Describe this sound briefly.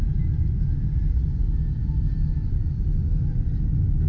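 Steady low rumble of a car driving at road speed, engine and tyre noise heard inside the cabin.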